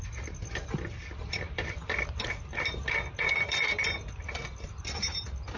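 A quick run of sharp metallic clicks and clinks as hands handle the rubber-booted gear lever on a tractor's cast-metal gearbox housing, loudest and most rapid about two and a half to three and a half seconds in.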